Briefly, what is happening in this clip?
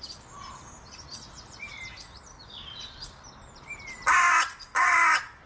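Crow cawing in bouts of two to four caws.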